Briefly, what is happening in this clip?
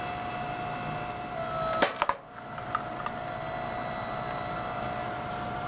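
Log splitter's motor humming steadily while its wedge splits oak logs.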